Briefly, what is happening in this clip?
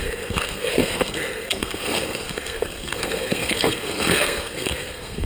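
A hiker walking a dirt-and-rock trail: uneven footsteps and rustling of a backpack and gear close to the camera, with small scattered clicks.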